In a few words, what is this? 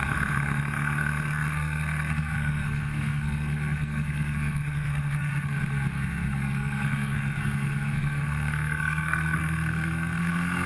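motorcycle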